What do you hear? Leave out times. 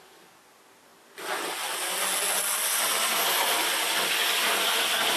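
Small OO gauge model locomotive set down on the track with a few clicks.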